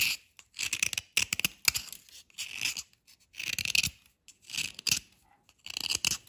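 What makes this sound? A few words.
knife scraping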